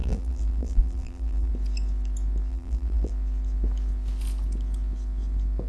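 Scattered light taps and clicks of a formula being written out, over a steady low electrical hum.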